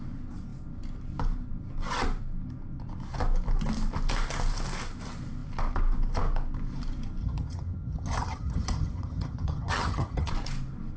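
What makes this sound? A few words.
wrapper tearing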